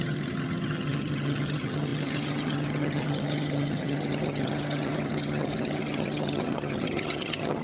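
Supermarine Spitfire's Rolls-Royce Merlin V12 engine running at low taxi power as the aircraft taxis. Its note rises a little over the first couple of seconds, then holds steady.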